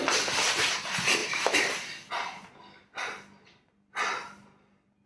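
A person breathing hard in loud gasps: a thick stretch of heavy breathing, then four separate breaths about a second apart.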